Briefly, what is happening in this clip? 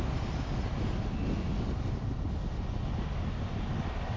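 Wind buffeting the microphone: a steady, heavy low rumble with nothing else standing out.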